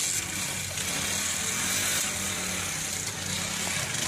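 Small motorcycle engine running steadily, starting abruptly at the beginning with a loud hiss over a low steady drone.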